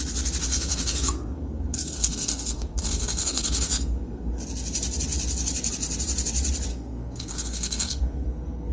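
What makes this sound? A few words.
scrubbing brush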